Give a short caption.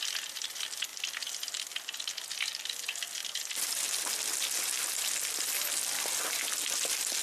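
Battered chicken deep-frying in a wok of hot oil.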